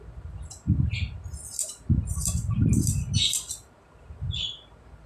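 Large tailoring scissors cutting through cloth: a run of crisp snips about half a second apart, with soft bumps as the fabric is handled.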